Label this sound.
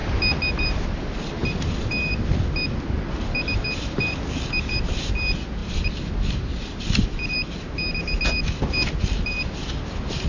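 metal detector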